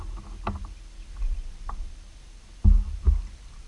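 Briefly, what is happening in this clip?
Paddling a sit-on-top kayak.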